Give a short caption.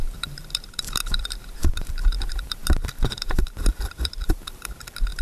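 Irregular clicks, taps and knocks picked up by an action camera sealed in a waterproof housing as it hangs underwater on a fishing line, with a faint steady high whine beneath.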